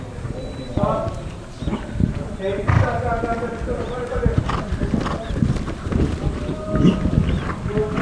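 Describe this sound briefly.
Horse's hoofbeats on arena sand as it canters, coming as uneven low thuds.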